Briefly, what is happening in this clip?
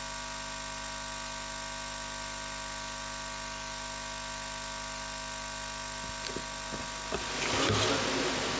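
Steady electrical hum and hiss from the auditorium's sound system with an open microphone, several steady tones at once.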